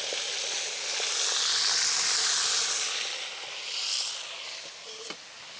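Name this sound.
deep frying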